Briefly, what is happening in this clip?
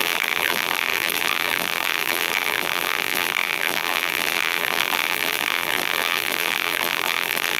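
Power loom running, its wooden sley and shuttle mechanism making a loud, steady, dense clatter of repeated sharp knocks.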